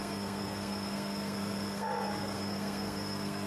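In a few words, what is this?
aquarium equipment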